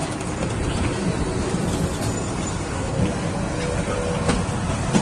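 Steady running noise inside an airport shuttle train carriage, with scattered clicks and knocks from passengers and luggage moving about.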